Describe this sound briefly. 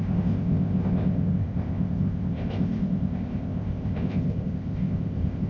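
Toyama Chiho Railway 10030 series electric train running, heard from inside the driver's cab. A steady rumble and hum runs throughout.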